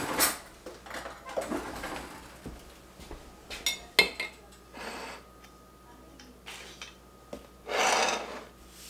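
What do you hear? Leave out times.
Kitchen clatter: a metal spoon clinking and scraping in a cast iron skillet, with dishes and a glass jar knocked and set down on a wooden tabletop, in irregular clinks and knocks.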